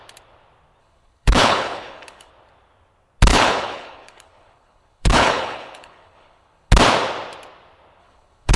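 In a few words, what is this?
pistol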